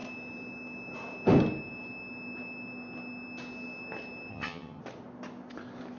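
A VW Golf 1.4 TSI's electrics powering up just after the ignition is switched on: a steady hum with a thin high whine that cuts off about four and a half seconds in. A single thump comes about one and a half seconds in.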